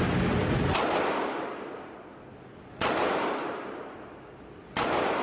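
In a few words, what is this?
gunshot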